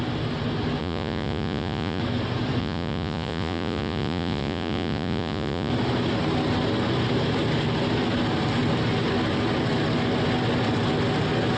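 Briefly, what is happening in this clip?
Diesel locomotives of Victorian P, T and S classes hauling a loaded grain train, their engines running with a steady drone that grows louder as the train approaches.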